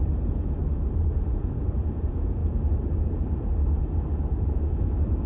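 Steady low rumble of a vehicle driving along a highway, road and engine noise heard from inside the cab.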